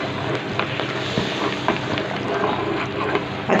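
A spoon stirring hot milk with caramel mix in a metal pan, with a few light clicks of the spoon against the pan.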